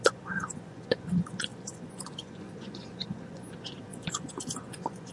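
Close-miked gum chewing: faint, irregular wet clicks and smacks of the mouth and lips.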